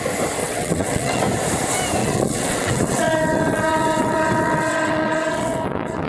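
Train running at speed, heard from aboard at an open door or window: loud, steady rolling noise of wheels on rail. About two and a half seconds in, the locomotive's horn sounds one long, steady blast that stops about three seconds later.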